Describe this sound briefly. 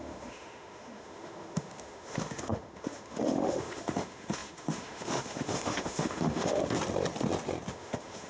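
Two loud, low calls from a large farm animal.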